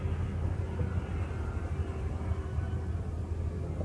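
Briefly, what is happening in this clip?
Steady low background rumble, like room or building hum.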